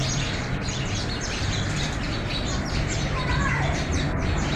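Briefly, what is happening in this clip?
A flock of house sparrows chirping, many short chirps overlapping continuously, over a steady low background rumble.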